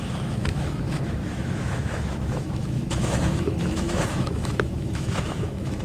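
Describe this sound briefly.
Dry red dirt crumbled by hand: a moulded clump rubbed and broken apart, with powdery soil and small lumps sifting and dropping into a basin in soft, scattered crunches. A steady low wind rumble on the microphone runs underneath.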